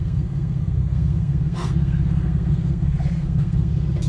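Car engine idling, a steady low rumble heard from inside the cabin, with a couple of faint short noises over it.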